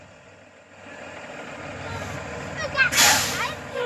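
School bus engine idling, then a sharp hiss of compressed air about three seconds in, lasting about half a second: the bus's air brakes being released as it gets ready to pull away.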